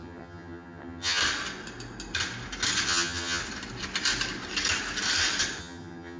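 Metal surgical instruments clinking and scraping against a stainless steel table in a quick, irregular run of sharp bursts, starting about a second in and stopping about five and a half seconds in.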